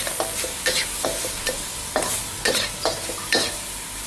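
Chopped shrimp stir-frying and sizzling in oil in a steel wok, while a metal wok spatula scrapes and clanks against the pan about twice a second, each stroke ringing briefly. The clanks stop near the end, leaving the sizzle.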